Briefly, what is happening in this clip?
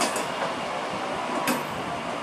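Electric multiple unit arriving round a tight curve, louder as it nears.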